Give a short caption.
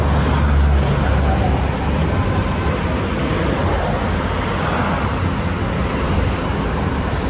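Diesel city buses and cars passing on a busy street.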